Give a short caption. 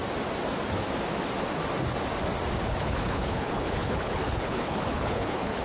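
Steady rushing of fast-flowing water, an even unbroken hiss with no gusts.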